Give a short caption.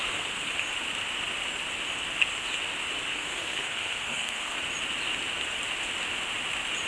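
Steady rain falling on a garden, an even hiss with a few sharper ticks of drops here and there.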